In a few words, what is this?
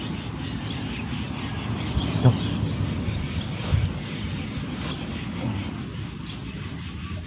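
hacksaw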